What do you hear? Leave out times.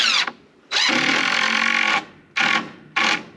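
Cordless drill driving screws through pine trim into a plywood door. A few quick trigger blips lead into a long run that winds down in pitch as it stops.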